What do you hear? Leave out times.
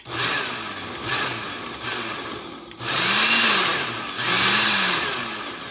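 Countertop blender pulsed on and off, pureeing herbs, citrus and oil into a marinade: a run of short pulses.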